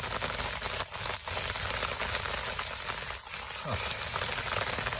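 Steady rain falling on leaves and on wet, puddled ground, an even hiss with a low rumble under it. A brief low falling sound comes about four seconds in.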